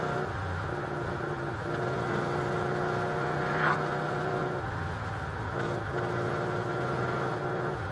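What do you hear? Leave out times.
Benelli Leoncino 250's single-cylinder engine accelerating.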